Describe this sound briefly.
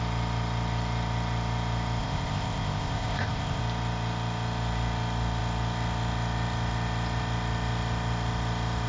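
Light clicks of metal brake parts being handled.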